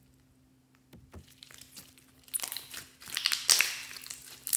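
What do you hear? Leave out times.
Gold slime poured from a container onto white fluffy slime.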